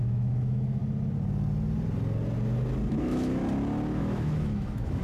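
The 426 Hemi V8 of a 1967 Dodge Coronet R/T pulls up a hill under acceleration, heard from inside the cabin. It runs as a steady engine drone at first. About three seconds in, the pitch rises as the throttle opens further, enough to kick in the front carburetor.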